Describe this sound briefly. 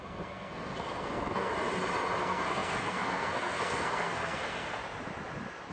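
Passenger train passing over a level crossing.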